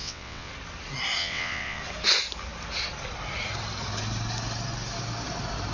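Low engine hum of a vehicle, growing louder from about halfway through, over steady outdoor background noise, with one brief sharp noise just before it.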